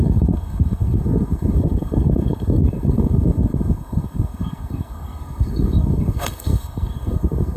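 Wind buffeting the microphone, then near the end a single sharp click as an iron strikes a golf ball off the tee.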